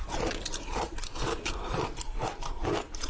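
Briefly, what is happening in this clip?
Crushed ice crunching continuously with many sharp crackles, both as it is chewed and as a metal spoon scrapes and stirs through it in a glass bowl.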